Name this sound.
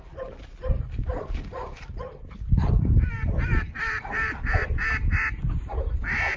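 duck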